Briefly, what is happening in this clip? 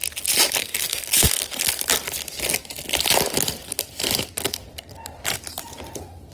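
Wrapper of an Upper Deck hockey card pack crinkling as it is torn open and the cards are pulled out.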